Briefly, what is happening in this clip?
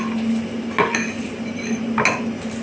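Kitchen clatter.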